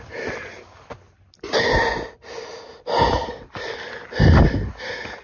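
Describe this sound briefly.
A hiker breathing hard while climbing a steep trail.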